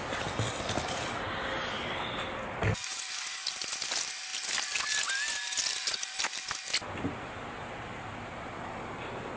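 A sharp knock, then glass bottles and jars dropped through the slot of a glass-recycling dumpster, clinking and clattering against the glass already inside for about four seconds.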